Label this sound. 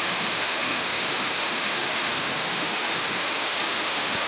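rain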